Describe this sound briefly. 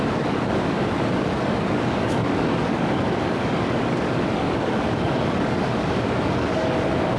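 Steady rumble and hiss of a distant JR Central 373 series electric train approaching along the track, still far off.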